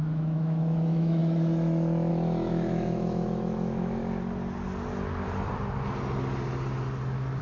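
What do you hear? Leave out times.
Motor vehicle engines passing.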